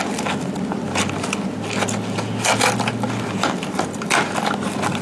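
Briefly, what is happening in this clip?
Cardboard toy box and its packaging being handled and worked open by hand: irregular clicks, taps and crinkling of cardboard and paper.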